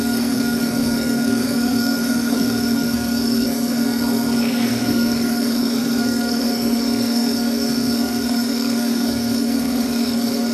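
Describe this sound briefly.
Steady electrical hum from a stationary Hakone Tozan Railway 2000-series electric train, its auxiliary equipment running while it stands waiting.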